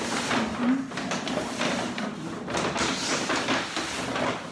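Paper gift bag and tissue paper rustling and crinkling in irregular bursts as a cardboard box is pulled out of the bag.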